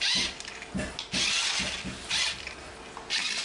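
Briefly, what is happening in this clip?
Remote-control toy tarantula walking on a tile floor.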